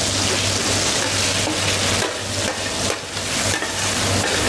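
Rice and sweet paprika frying in hot oil in a steel paella pan, a steady sizzle, with a metal skimmer stirring through it and clicking against the pan four times in the second half. This is the rice being toasted in the sofrito before the stock goes in.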